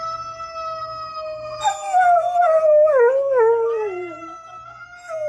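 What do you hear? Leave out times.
Cat yowling, played back from a video.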